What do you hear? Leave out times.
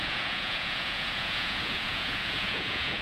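Ocean surf breaking close by and washing up over sand and rocks: a steady, loud hiss of foaming water with no clear wave-by-wave swells.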